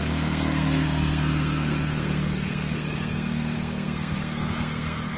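A motor vehicle's engine running with a steady low hum, under a background hiss.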